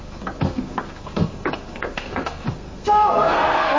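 Table tennis rally: the celluloid ball clicking off the bats and the table in quick succession, a few clicks a second. About three seconds in the rally ends with the point won, and a crowd in a large hall breaks into loud cheering.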